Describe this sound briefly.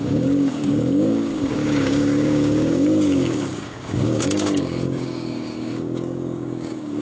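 Jeep Wrangler engine revving up and falling back in repeated short swells of throttle as it crawls up a steep rock ledge.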